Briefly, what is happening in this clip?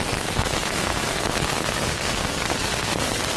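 Steady hiss with scattered clicks and crackles: the surface noise of an old film soundtrack with no programme sound on it.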